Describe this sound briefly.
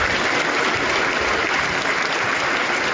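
An audience applauding: many people clapping steadily in a hall.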